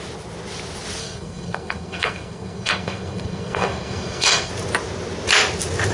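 Hammerstone striking the edge of a Fort Hood chert spall to knock flakes off: about five sharp stone-on-stone clicks, roughly a second apart, with lighter taps between, starting about one and a half seconds in.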